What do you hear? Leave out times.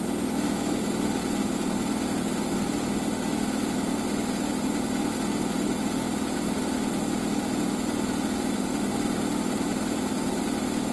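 Siemens Siwamat IQ 716 front-loading washing machine running with a steady, unchanging hum in the last minutes of its programme.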